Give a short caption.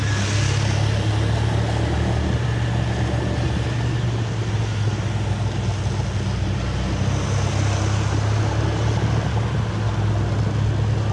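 Car being driven: steady engine and road noise, a continuous low hum.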